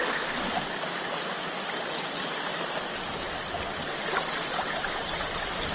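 Shallow river water flowing over rocks, a steady babble of running water.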